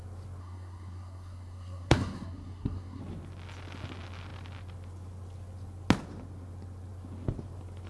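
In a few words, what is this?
fireworks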